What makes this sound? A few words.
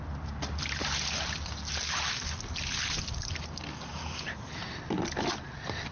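water splash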